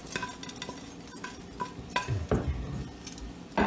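Metal spoon and knife scraping and tapping on a plate as fried pork-rind crumbs are pushed off into a skillet, with scattered clinks and a louder clatter near the end.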